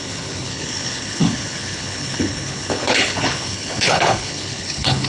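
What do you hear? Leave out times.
A few sharp knocks and clacks of kitchen cupboards and crockery being handled.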